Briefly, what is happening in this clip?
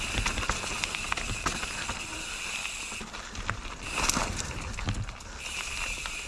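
Mountain bike being ridden on a dirt trail, heard from a GoPro on the rider: wind rumbling on the microphone over tyre noise and the rattle of the bike.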